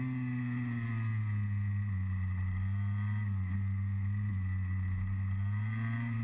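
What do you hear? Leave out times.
KTM SX 144 two-stroke single-cylinder engine heard from on board while riding a track.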